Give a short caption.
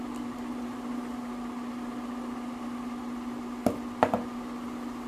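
A steady low hum throughout.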